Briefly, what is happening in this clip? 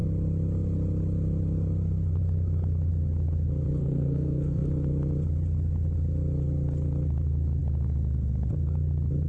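Yamaha MT-07's parallel-twin engine running under the rider while the bike slows down and shifts down a gear, its note shifting in pitch several times as the speed drops.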